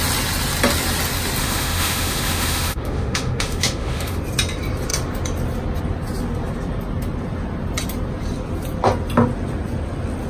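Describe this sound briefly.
Rice frying in a pan, sizzling steadily while a metal spoon stirs it, with a few sharp knocks of the spoon against the pan.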